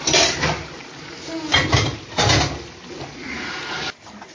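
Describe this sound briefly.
A pan of braised cabbage and turkey simmering and sizzling on a gas stove, a steady hiss.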